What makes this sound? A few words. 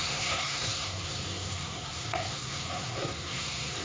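frying food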